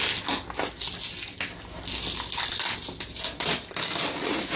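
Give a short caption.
Packing tape being ripped off a cardboard shipping box by hand, in short irregular tears, with the tape and cardboard crinkling as it is pulled away.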